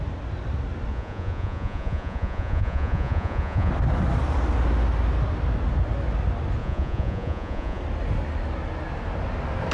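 Double-decker bus approaching and passing close by, its engine and tyre noise building to the loudest point near the end, with faint tones that fall slightly in pitch as it goes past. Wind rumbles on the microphone, and two sharp clicks come about nine and a half seconds in.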